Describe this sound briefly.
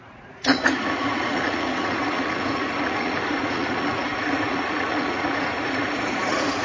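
A few light knocks.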